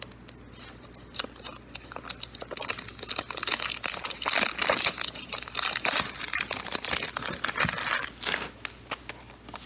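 Clear cellophane wrapper being torn and crinkled off a cassette tape case: a dense run of crackling and rustling that starts about one and a half seconds in, is loudest around the middle, and dies away near the end.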